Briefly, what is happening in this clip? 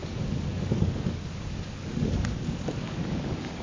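Freight train of autorack cars rolling past, a steady low rumble of wheels on rail. Rain patters over it, with drops ticking on the camera.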